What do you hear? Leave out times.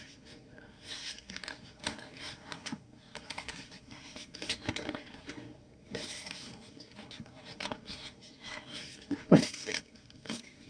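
Sheet of paper rustling and crinkling in irregular bursts as it is handled and pulled open into an origami boat, with a couple of sharper crackles.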